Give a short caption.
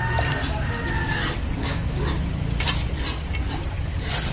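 Grass and leaves rustling and crackling as someone pushes through low undergrowth, over a steady low rumble.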